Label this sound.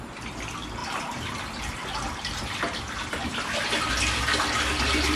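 pouring water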